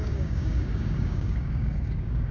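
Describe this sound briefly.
Electric motors of a twin-motor RC speed boat whining.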